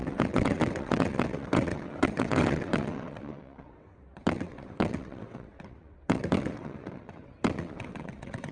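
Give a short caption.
Aerial fireworks display: a rapid, dense series of bangs and pops from shells bursting overhead, in salvos with two brief lulls.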